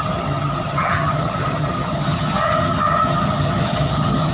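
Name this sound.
dog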